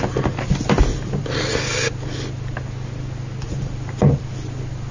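Handling noise from a handheld hunting torch being turned in the hands: a few sharp clicks and knocks, the loudest about four seconds in, and a short scraping rasp about one and a half seconds in, over a low steady hum.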